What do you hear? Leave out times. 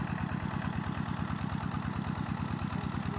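Stationary flywheel engine running steadily with an even, rapid beat, driving the pump that lifts water from a tubewell.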